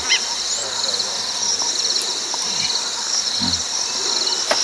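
Steady, finely pulsing chirr of insects, with a few short bird chirps near the start.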